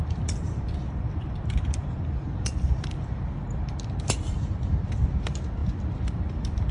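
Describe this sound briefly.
Wind rumbling on the microphone, with scattered sharp clicks of golf clubs striking balls as several players hit on a driving range.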